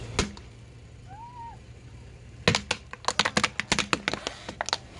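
A plastic ghost lantern cracking and snapping under a car tyre as it is crushed. One crack comes near the start, then a quick run of sharp cracks and pops from a little past the middle.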